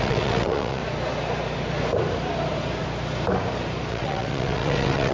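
Heavy cleaver chopping a large red snapper into steaks on a round wooden chopping block: four sharp chops, roughly one every second and a half, over a steady background hum.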